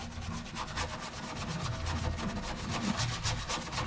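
Hand brush scrubbing the bare painted sheet-metal inner panel of a car door in quick back-and-forth strokes.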